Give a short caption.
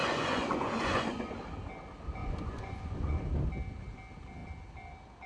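Electric multiple-unit train passing close by at a level crossing, wheels clacking in a steady rhythm over the rail joints.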